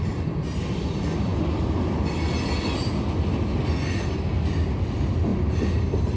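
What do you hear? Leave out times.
Long freight train rolling past: a steady rumble of wheels and cars on the rails.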